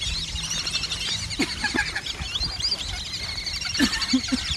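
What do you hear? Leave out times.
A large flock of water birds calling over one another in a continuous high chatter.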